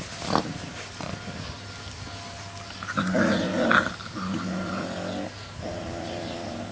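Forty-day-old Cane Corso puppies growling in play: a couple of short sounds about half a second in, then a run of sustained growls from about halfway, broken by brief pauses.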